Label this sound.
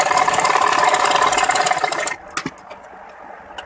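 sewing machine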